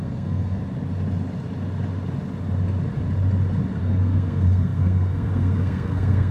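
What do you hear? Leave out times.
Rice combine harvester's diesel engine running steadily under load as the machine cuts through standing rice, a pulsing low engine hum with mechanical noise on top.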